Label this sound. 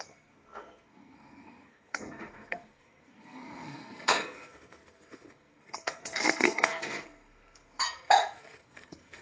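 metal bowl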